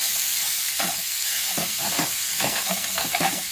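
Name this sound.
stir-frying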